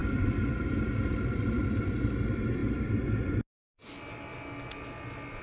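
Chinese diesel air heater's exhaust rumbling steadily out of the pipe end. About three and a half seconds in it cuts off and gives way to the quieter steady hum of the heater itself running.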